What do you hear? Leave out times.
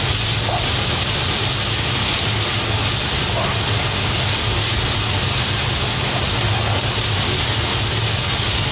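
Bacon, onion and sliced green onion sizzling as they are stir-fried in a wok, with occasional scrapes of the spatula against the pan.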